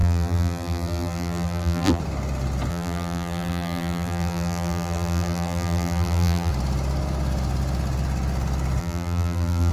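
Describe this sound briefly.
Caterpillar E120B excavator's diesel engine running steadily as the machine digs and dumps soil, its pitch shifting a little with the hydraulic work.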